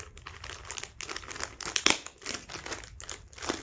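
Clear plastic packaging crinkling and rustling in irregular crackles as hands handle it, with one sharper crackle about two seconds in.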